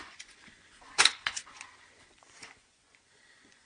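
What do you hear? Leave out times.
Broken concrete, tile and other rubble crunching and clattering as it is stepped on and shifted: a string of sharp knocks and crunches.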